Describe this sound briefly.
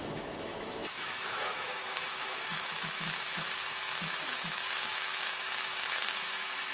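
TIG welding arc on cast iron, run DC electrode negative at about 160 amps on the foot pedal, laying a tack weld.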